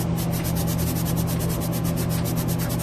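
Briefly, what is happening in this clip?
Aerosol can of Plasti Dip rubber coating spraying a light tack coat in short hissing bursts, about seven spread across the span.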